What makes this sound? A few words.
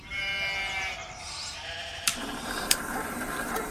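sheep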